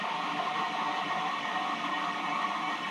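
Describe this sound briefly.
Steady, loud droning noise with several held tones sounding together, unbroken and without a beat: a drone from the soundtrack.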